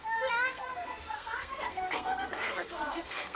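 A woman's high-pitched, quavering cries of "aah" several times over, acted as groans of pain from an upset stomach.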